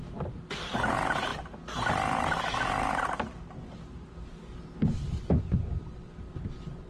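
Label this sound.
paint brush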